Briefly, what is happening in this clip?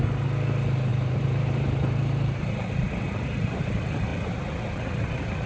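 Off-road vehicle engine running as it drives a rough dirt trail.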